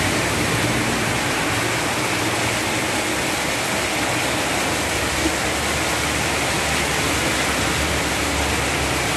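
Torrential rain pouring down on a street and roofs: a steady, loud rush of water with no letup. It cuts off abruptly just before the end.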